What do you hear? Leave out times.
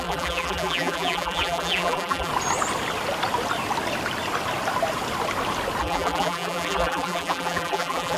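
Steady outdoor ambience, a trickling, crackling hiss like flowing water.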